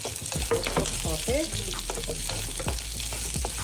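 Chopped onions sizzling in hot olive oil with cumin seeds, stirred with a wooden spatula that knocks and scrapes against the pot many times, with a few short squeaks about one and a half seconds in.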